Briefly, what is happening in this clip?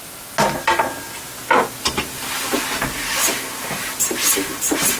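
Rubbing and scraping handling sounds with light knocks.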